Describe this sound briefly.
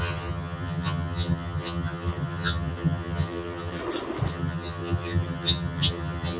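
A person eating close to the microphone.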